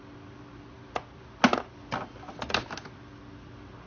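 Hand tools being handled in a toolbox's plywood tool holder: a few short clicks and knocks of metal and plastic tools against each other and the holder, scattered through the middle seconds.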